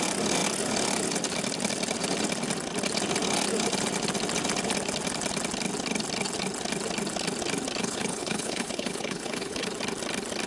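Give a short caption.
Embroidery machine stitching, running steadily with a rapid, even chatter of needle strokes.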